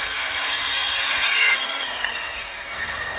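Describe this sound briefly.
Skilsaw Model 77 worm-drive circular saw cutting through a wooden board.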